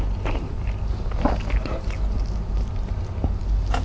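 Close-miked eating: a woman chewing squid adobo and rice, with scattered wet mouth clicks and smacks and two sharper clicks near the end, over a steady low hum.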